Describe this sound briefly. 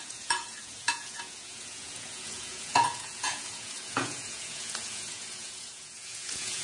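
Chopped vegetables sizzling in hot oil in a frying pan.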